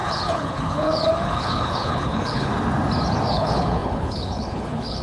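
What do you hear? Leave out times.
Razor E200 electric scooter's motor whining as it is ridden, the pitch rising and falling with speed.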